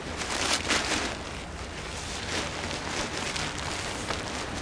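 Nylon canopy of a rolled-up Naish Torch kite rustling as it is pushed and squeezed down into its bag, in irregular surges.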